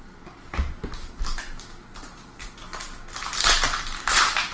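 Trading cards handled with a few light clicks, then a foil trading-card pack wrapper crinkling as it is pulled and torn open, in a run of louder rustles over the second half.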